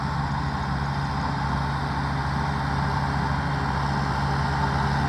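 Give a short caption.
Diesel engine of a Kubota M6040SU tractor running steadily under load as it hauls a trailer of rice sacks through deep mud.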